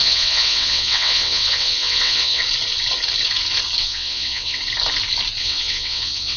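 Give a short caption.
Minced-beef chapli kababs sizzling in hot oil in a frying pan, a steady hiss.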